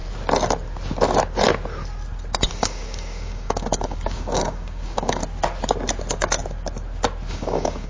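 Hands and a small tool working a plastic sprinkler swing joint: irregular clicks and scrapes as the old joint's fittings are twisted and taken apart.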